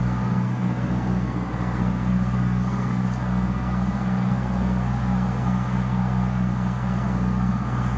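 Sportfishing boat's engine running at a steady trolling speed, an even low drone, with the rush of water from the wake.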